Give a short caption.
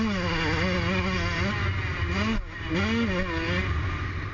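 125 cc two-stroke Husqvarna motocross bike's engine revving hard through the gears, its pitch climbing and falling again and again with the throttle, with a few short lifts off the throttle. Heard from the rider's helmet.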